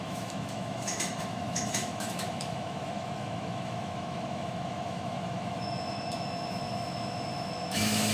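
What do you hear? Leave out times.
JUKI single-needle industrial lockstitch sewing machine running as a zipper is stitched onto a garment, with a steady hum throughout.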